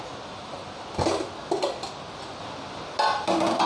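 Metal clinks and knocks as a pressure cooker's lid is taken off and a utensil strikes the cooker pot. There are a few separate knocks, ending in a quick cluster with a short metallic ring near the end.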